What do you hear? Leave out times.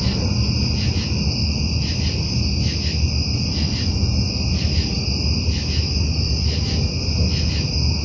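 Steady low industrial hum and rumble from the Casting Solutions foundry, a noise the recordist considers a breach of the noise ordinance. Over it, crickets chirp in an even, regular pulsing chorus.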